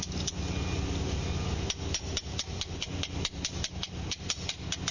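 Rapid run of sharp metallic clicks, about five a second, from a band-type piston ring compressor being worked tight around a piston to squeeze its rings in. The clicks start about halfway through, over a steady low engine hum.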